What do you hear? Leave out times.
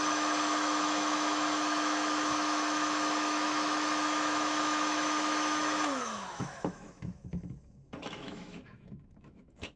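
Electric heat gun running with a steady fan hum and hiss.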